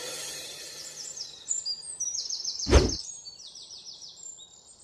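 Birds chirping in quick, repeated high-pitched trills over a soft outdoor hiss. A single short, loud thump comes a little over two and a half seconds in.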